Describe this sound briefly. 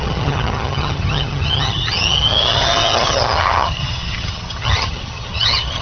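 ZD Racing Rocket DTK16 1/16 brushless RC truck's electric motor whining in repeated bursts of throttle, the pitch rising with each acceleration, with a rush of noise as it runs on asphalt.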